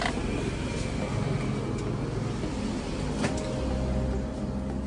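A battery-powered toy car-robot's small electric motor and plastic gears run with a steady buzz. There is a sharp click just after the start and another about three and a half seconds in.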